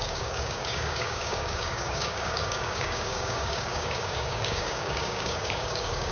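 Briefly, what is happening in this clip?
Steady background hiss with faint, scattered light clicks of small screws and plastic parts being handled and started by hand into an outboard motor's plastic ignition timing base.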